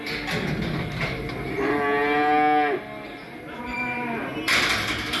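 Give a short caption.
A pen full of cattle mooing and bawling, many calls overlapping one after another without a break, with an occasional sharp knock.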